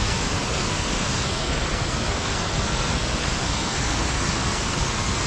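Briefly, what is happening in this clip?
Heavy rain and muddy runoff water cascading over rock ledges into a flooded stream, a steady rushing noise.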